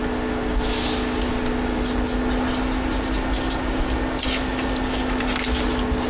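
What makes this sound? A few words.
marker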